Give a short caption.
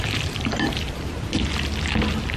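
Chopsticks mixing sauced cold noodles in a ceramic bowl: scattered sharp clicks of the chopsticks against the bowl and soft, wet squishing as the noodles are tossed.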